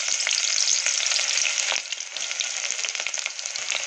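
Chopped onion frying in hot oil: a steady sizzle thick with fine crackling pops.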